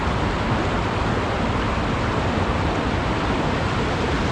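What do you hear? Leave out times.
Fast-flowing mountain stream rushing and splashing down small cascades over boulders, a steady loud rush of water close to the microphone, cutting in and out abruptly.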